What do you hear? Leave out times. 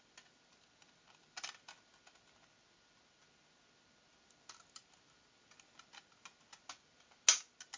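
Hard 3D-printed plastic parts clicking and snapping as folding-fan ribs are handled and fitted together.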